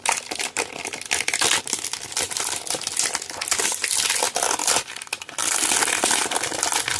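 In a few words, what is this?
cellophane wrap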